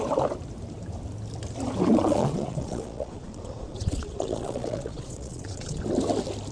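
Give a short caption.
Canoe paddle strokes.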